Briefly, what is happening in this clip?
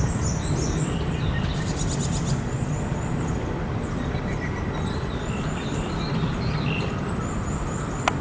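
Small birds calling.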